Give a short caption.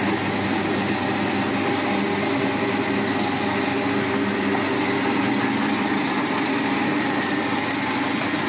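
Homemade wooden 16-inch bandsaw running, a steady whir of the motor and spinning wheels with a faint hiss. No noise comes from the bearings, whose axles are fitted with clamps and opposing retaining washers.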